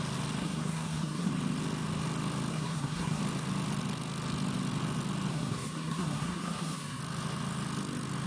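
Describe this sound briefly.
Grillo Climber 9.21 ride-on slope mower running steadily while it cuts long grass on a bank, its engine a constant low drone.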